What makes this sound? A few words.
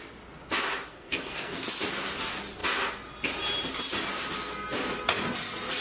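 welding machine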